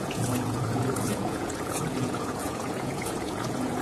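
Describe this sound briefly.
Thick yogurt fish curry simmering in a pan over a low gas flame: a steady bubbling, with small pops here and there.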